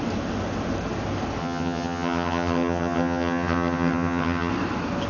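Steady motor-vehicle engine noise, with short wavering changes in pitch.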